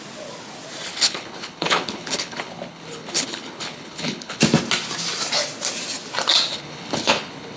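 Cardboard packaging being handled as a small product is unpacked: scattered light clicks, taps and rustles, the sharpest about six and a half seconds in.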